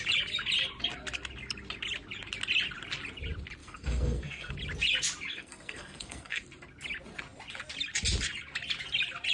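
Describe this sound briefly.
Pet budgerigars chirping and warbling in continuous chatter. A few low thumps break in.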